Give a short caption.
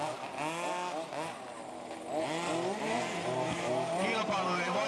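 Several radio-controlled model cars' small motors racing together.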